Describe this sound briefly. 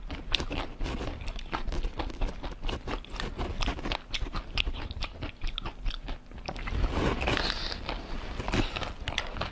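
Close-miked crunchy biting and chewing of a hard-coated jelly treat, a dense run of crackly crunches.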